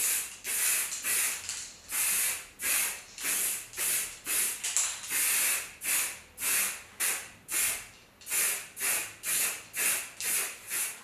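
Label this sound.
spray can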